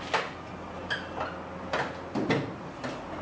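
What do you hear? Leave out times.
Tools clinking and knocking together as someone rummages in a steel tool chest drawer, with the drawer sliding. The sound is a string of irregular short clatters, some sharper than others.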